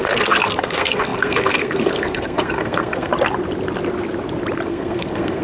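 Water trickling and lapping in a hot-spring pool, with many small drips and splashes over a low steady tone.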